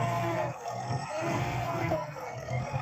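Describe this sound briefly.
JCB 3DX backhoe loader's diesel engine running under load as the front bucket digs into a pile of earth.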